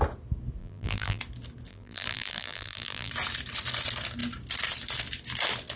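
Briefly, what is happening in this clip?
A Pokémon TCG booster pack's foil wrapper being torn open and crinkled.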